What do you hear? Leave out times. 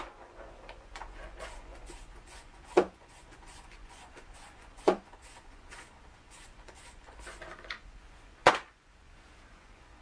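Hand tools with a Torx 27 socket undoing the three bolts that hold the filter to the valve body of a ZF 5HP18 automatic transmission.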